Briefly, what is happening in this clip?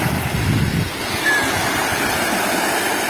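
Small waves of a calm sea lapping and washing on a sandy shore, a steady rush of surf.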